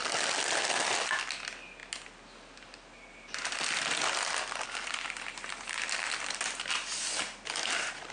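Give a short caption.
Hands opening a cardboard figure box and unwrapping the figure from a clear plastic bag: irregular crinkling and rustling of thin plastic and cardboard.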